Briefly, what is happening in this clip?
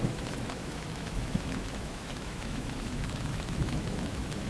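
Thunderstorm: steady rain falling throughout, with two rolls of thunder.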